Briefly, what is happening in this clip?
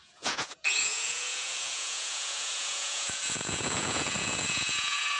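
Makita M9513B angle grinder with a diamond blade cutting tile.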